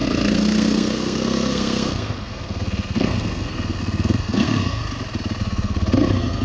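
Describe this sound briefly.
Honda CRF450 dirt bike's single-cylinder four-stroke engine running under riding, the revs rising and falling again and again through the gears.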